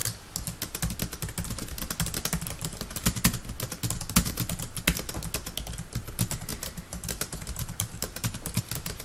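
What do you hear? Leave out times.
Computer keyboard typing, a continuous rapid stream of key clicks.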